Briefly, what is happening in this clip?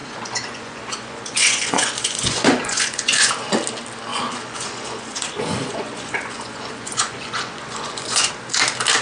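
Close-miked eating sounds of fried chicken.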